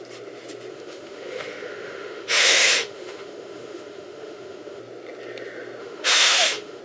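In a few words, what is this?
air blast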